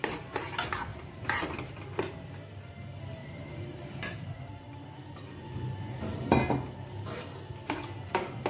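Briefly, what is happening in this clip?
Steel spatula scraping and knocking irregularly against an iron kadhai as a thick tomato-and-spice masala is stirred, with a light sizzle of the masala frying in mustard oil.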